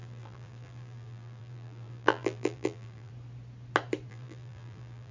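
Light clicks from a loose powder jar and makeup brush being handled: a quick run of four, then two more about a second and a half later, over a steady low hum.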